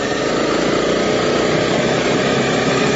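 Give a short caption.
Honda CB250R's single-cylinder engine running steadily as the motorcycle rides along a rough gravel track.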